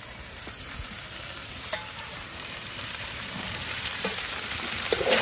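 Chicken and fried cauliflower sizzling in oil in a metal kadai as the florets are tipped in and stirred, with a few metal clinks of the spatula against plate and pan. The sizzle grows louder toward the end.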